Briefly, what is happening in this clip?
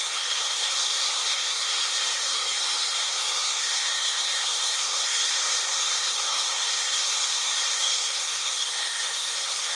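Sawmill band saw running and ripping a teak log into boards: a steady, loud, high sawing hiss.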